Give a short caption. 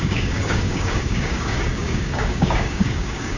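Passenger train coaches rolling along the track, heard from the open doorway.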